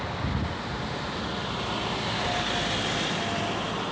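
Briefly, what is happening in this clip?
Motor vehicles running, with a steady engine hum.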